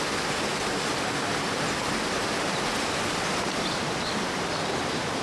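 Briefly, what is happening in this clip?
Steady outdoor background hiss from trees and open air.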